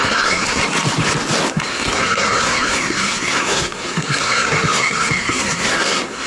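Fishing reel being wound in during a retrieve, its gears whirring in spells of about a second, with scattered clicks and knocks from handling the rod and reel.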